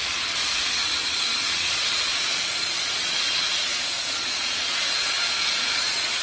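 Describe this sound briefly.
Electric rotary polisher running steadily with its buffing pad working a car's painted fender: a constant high motor whine over a hiss.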